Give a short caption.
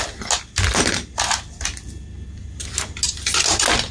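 Small clicks and knocks of a screwdriver and a metal-guarded fan on its sheet-metal bracket being handled and fitted.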